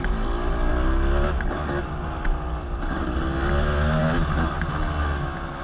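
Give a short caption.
Dirt bike engine running as it rides a rough dirt track.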